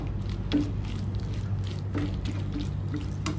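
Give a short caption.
A metal spoon scraping and clicking against a nonstick frying pan as a thick onion-tomato masala is stirred, in irregular strokes.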